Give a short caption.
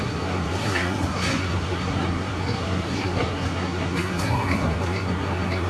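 Ceiling cassette air conditioner running with the diffuser fan spinning beneath it: a steady low hum and an even rush of air, with faint clicks now and then.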